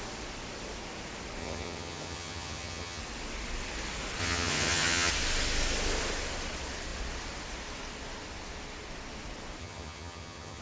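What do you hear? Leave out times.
Cars passing on a wet road, tyres hissing as each one swells and fades.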